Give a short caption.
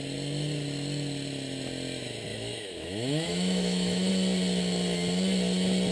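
Husqvarna 365 SE (65 cc) two-stroke chainsaw engine driving a Lewis chainsaw winch that is pulling boulders, running steadily under load.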